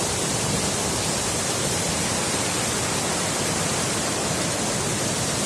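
Waterfall cascading over rock ledges, recorded close up: a steady, unbroken rush of falling water.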